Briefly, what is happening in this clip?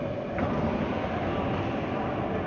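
Echoing sports-hall ambience: a steady, loud din of voices from the spectators and corners around a kickboxing ring.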